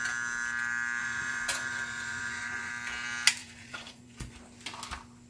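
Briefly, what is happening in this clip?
Transformer-type soldering gun buzzing steadily while held on to heat a jumper wire joint on a circuit board.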